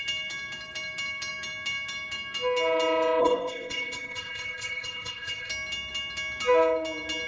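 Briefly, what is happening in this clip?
MBTA commuter train horn sounding four blasts for a grade crossing, the third one short and the last one long, over the steady ringing of the crossing bell. After the last blast the train reaches the crossing, and the rumble of its wheels and coaches rises as the cars pass.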